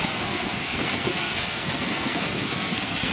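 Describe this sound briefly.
Small waves of shallow, muddy seawater washing over rock ledges and mudflat at the water's edge.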